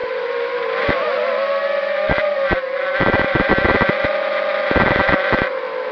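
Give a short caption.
ZMR250 racing quadcopter's brushless motors and three-blade props whining steadily, the pitch drifting up and down with throttle.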